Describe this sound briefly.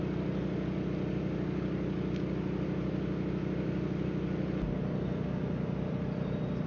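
A steady mechanical hum over a constant hiss, like a running engine.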